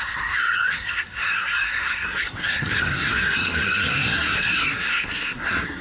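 A flock of birds calling over one another, a dense stream of short honking calls throughout. A low rumble joins in about three seconds in and fades near the end.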